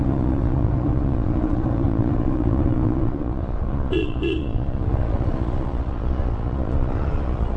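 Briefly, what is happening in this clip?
Motorcycle engine running steadily while riding.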